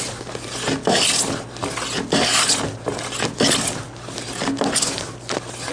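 A No. 5 bench plane taking final flattening strokes across a hardwood board's face: six short shearing hisses, a little over a second apart.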